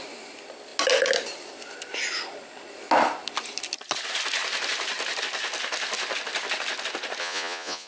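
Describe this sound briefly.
Things being handled: scattered knocks, clicks and rustles of containers and packaging.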